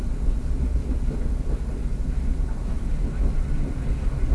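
Passenger train running at speed, heard from inside the carriage: a steady low rumble of wheels and running gear on the track.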